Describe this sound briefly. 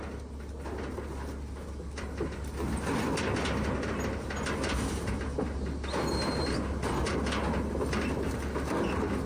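Calves' hooves knocking and clattering on the floor of a stock trailer as they are loaded, with the trailer panels and gate rattling in irregular bumps, over a steady low hum.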